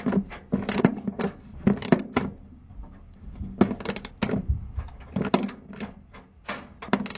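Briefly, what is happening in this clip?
Ratchet wrench with a 13 mm socket clicking in repeated strokes as the nut on a toolbox J-hook bolt is tightened down, in runs of rapid clicks with short breaks between them.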